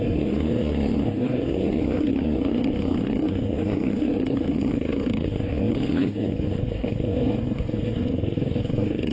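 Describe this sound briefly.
Off-road race vehicle's engine running hard, heard onboard, its pitch rising and falling with the throttle. A few brief knocks and rattles from the vehicle over rough dirt.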